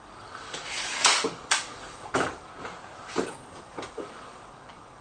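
Hatsan 900X break-barrel air rifle being handled: a run of about half a dozen sharp mechanical clunks and clicks over some three seconds, the loudest about a second in.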